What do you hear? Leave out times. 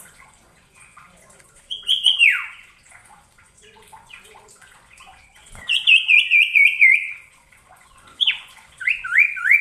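Caged common iora (sirtu) singing.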